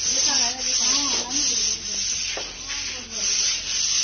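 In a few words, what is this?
scrubbing brush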